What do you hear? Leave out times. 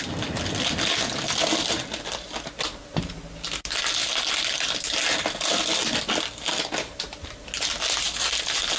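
Baseball card pack wrappers torn open and crinkled by hand while the cards are shuffled and stacked, an irregular rustle with sharp crackles now and then.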